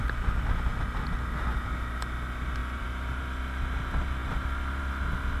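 BMW R1200GS boxer-twin motorcycle riding along, with its engine, the wind and the tyres on the wet road heard as a faint, steady hum and hiss.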